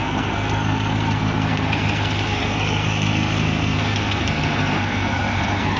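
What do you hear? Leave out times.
Wheat thresher driven by a Ghazi 65 hp tractor running under load: a steady, loud engine drone mixed with the thresher's drum and blower.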